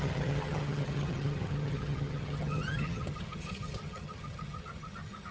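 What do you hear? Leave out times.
Safari vehicle engine running.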